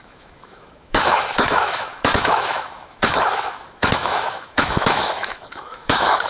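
Shotgun fire at a flight of ducks: about eight shots in quick, uneven succession over some five seconds, each dying away in a short rolling echo.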